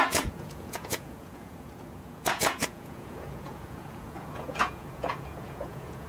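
Hand staple gun driving Arrow half-inch staples to fasten cardboard: two loud, sharp snaps about two seconds apart, each a quick double click. Fainter clicks come between them and again about four and a half seconds in.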